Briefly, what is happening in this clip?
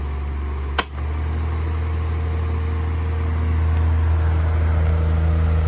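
Early-1980s Arctic Breeze OF12 12-inch table fan running: a steady low motor hum with a rush of air from the blades.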